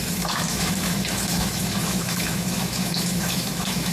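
Beyond Meat plant-based meat frying in a pan with a steady sizzle. A low steady hum runs underneath, and there are a couple of faint clicks about half a second and one and a half seconds in.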